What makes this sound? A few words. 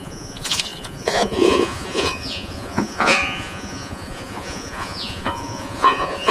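stirring wok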